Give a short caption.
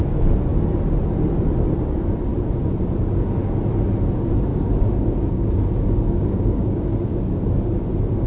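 In-cabin driving noise of a Lexus RX 450h hybrid SUV on the road.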